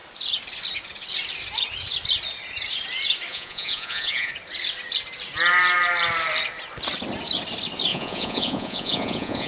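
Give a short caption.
Small birds chirping rapidly and without a break.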